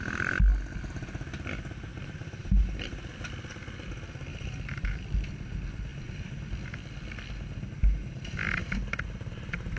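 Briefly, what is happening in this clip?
KTM 300 two-stroke dirt bike engine running at low speed.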